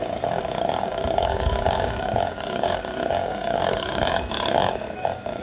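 Electric hand mixer running at low speed, its twin beaters churning stiff chocolate cookie dough in a stainless steel bowl. The motor's note rises and falls unevenly as the beaters work through the dough.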